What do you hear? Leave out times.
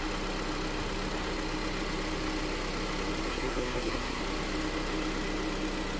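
2007 Honda Accord's 2.4-litre four-cylinder engine idling with the AC on and the electric radiator fans running as they are supposed to, a steady hum with a faint constant high whine.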